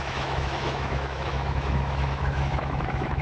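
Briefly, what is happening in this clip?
A small open boat's motor running steadily underway, with wind buffeting the microphone and water rushing past the hull.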